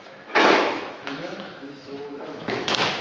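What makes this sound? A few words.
stick strikes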